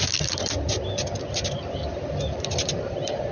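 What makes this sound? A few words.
handling noise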